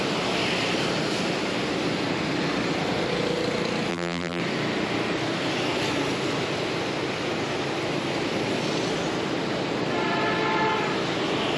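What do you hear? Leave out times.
Motorbike engine running steadily under way, with the noise of the surrounding scooter traffic: a continuous low drone with road noise above it.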